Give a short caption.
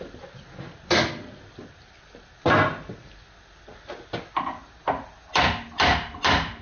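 Hand hammer striking a John Deere hydraulic cylinder, driving the gland back into the barrel to get at the snap ring. Two single blows.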